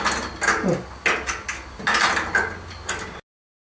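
Metal clanks and rattles from handling the steel parts of a sawmill's cable-and-pulley lift system: about half a dozen sharp knocks over three seconds, then the sound cuts off suddenly.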